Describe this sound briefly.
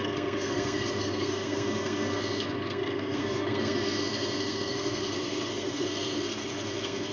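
Sandpaper held by hand rubbing against a silverberry wood goblet spinning on a wood lathe: a steady hiss of sanding over the lathe's even running hum.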